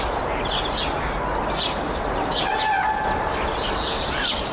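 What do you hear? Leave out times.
Birds calling in three separate bursts.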